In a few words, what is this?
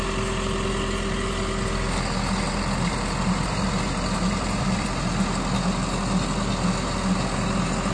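tractor engine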